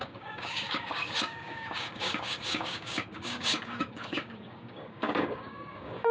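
Latex balloons squeaking and rubbing as they are pressed and twisted together by hand: a run of short squeaks, then near the end a louder, longer squeak that jumps abruptly between pitches.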